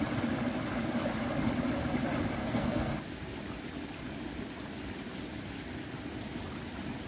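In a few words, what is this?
river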